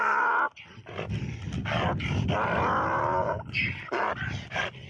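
Two donkeys fighting, giving harsh screaming cries: one at the start, a long one of over a second in the middle, and a short one near the end, over a low rumble.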